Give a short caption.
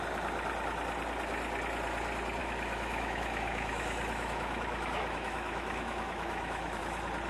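IMT 533 tractor's three-cylinder diesel engine running steadily, driving its front loader as it scoops and lifts manure.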